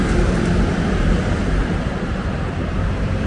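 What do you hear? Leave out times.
Road traffic passing close by.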